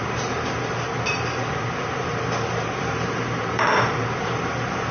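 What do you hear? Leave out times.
Kitchenware clattering: a few faint clinks and a soft knock.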